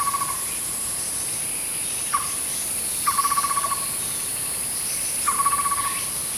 馬璘窟, 土地公廟, Puli, Taiwan - 土地公廟
Zoon H2n (XY+MZ) (2015/09/08 008), CHEN, SHENG-WEN, 陳聖文